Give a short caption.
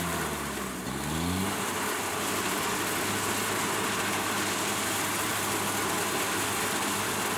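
Kubota DC70 Plus crawler combine harvester running under load, its diesel engine and threshing gear making a steady loud drone.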